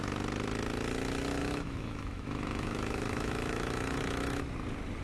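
2005 Harley-Davidson Sportster XL1200's air-cooled V-twin running under way. Its note climbs, breaks off briefly about two seconds in, climbs again, then falls away near the end.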